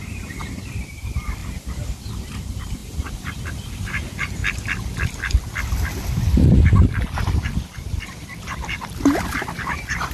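Mallard ducks quacking: a quick run of short calls in the middle, then scattered calls, one of them a short falling call. A brief low rumble about six and a half seconds in.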